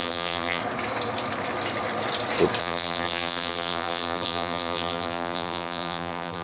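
Whole black pomfret semi-deep-frying in hot oil in a stainless steel wok, a steady crackling sizzle. It thins out near the end as the fish is lifted out of the oil on a spatula.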